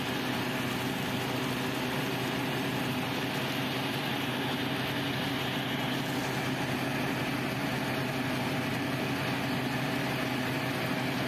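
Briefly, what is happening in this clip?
Tractor-driven groundnut thresher running steadily: the Mahindra tractor's diesel engine and the thresher's machinery make one even, unchanging drone.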